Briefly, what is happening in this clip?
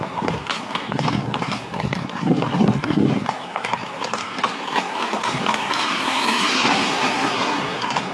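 Hooves of two ridden horses clip-clopping on a tarmac road, a run of sharp, irregular hoof strikes.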